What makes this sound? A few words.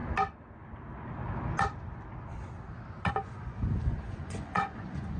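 sledgehammer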